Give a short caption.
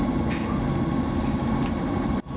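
Laboratory high-speed disperser running steadily, its motor humming with one steady tone as the stirring shaft mixes thickened latex paint in a stainless steel pot.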